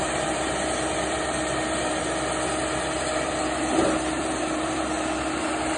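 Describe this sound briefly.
Seppi RC 50 remote-controlled tracked mulcher's engine running at a steady pitch.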